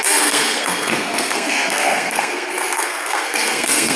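Table tennis balls clicking off rackets and tables, an irregular run of sharp ticks from rallies on more than one table at once.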